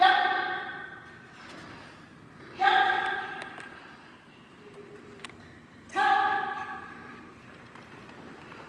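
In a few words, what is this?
woman's voice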